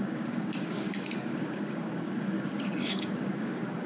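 A few faint, short clicks about half a second in and a small cluster of them near the end, over a low steady hum.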